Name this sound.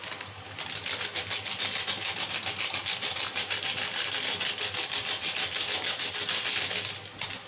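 spice packet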